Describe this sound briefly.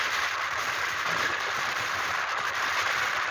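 Running noise of a moving passenger train heard from beside the coach: a steady rush of wheels on rails with a few faint irregular clicks.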